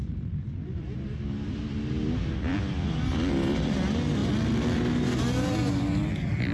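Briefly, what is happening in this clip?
Several motocross dirt bikes racing around a dirt track, their engines revving up and dropping back in pitch again and again as they accelerate, shift and pass, often more than one bike heard at once.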